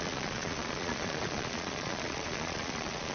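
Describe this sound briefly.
Heavy downpour: rain falling hard and steadily, a dense, even patter with no letup.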